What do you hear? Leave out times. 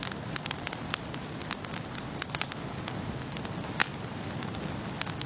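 Fire crackling: a faint, steady hiss with frequent, irregular sharp pops and snaps.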